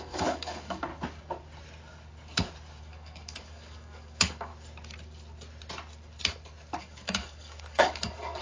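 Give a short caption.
Farrier's hoof nippers trimming a pony's hoof wall: irregular sharp snaps and clicks, with short passages of scraping, over a steady low hum.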